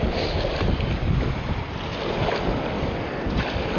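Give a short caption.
Wind buffeting the microphone over the wash of small waves running through shallow surf.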